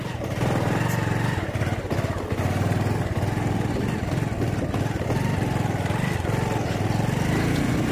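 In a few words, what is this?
motorcycle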